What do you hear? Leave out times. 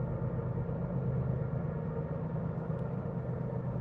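Diesel freight locomotives running steadily, heard from far off: an even low engine drone with a few steady higher tones.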